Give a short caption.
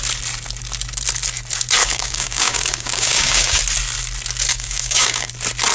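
Foil trading-card pack wrapper crinkling and tearing as it is ripped open, with many sharp crackles.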